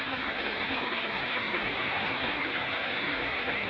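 Steady rush of a small waterfall and stream pouring over rocks, an even hiss of running water that does not change.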